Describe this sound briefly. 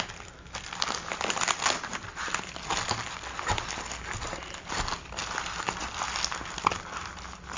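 Plastic parcel wrapping and bubble wrap crinkling and tearing, with irregular crackles, as the taped package is slit with a utility knife and pulled open by hand.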